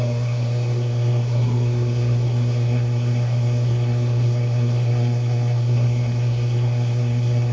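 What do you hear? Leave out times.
Electric pottery wheel motor running with a steady low hum as the wheel head spins.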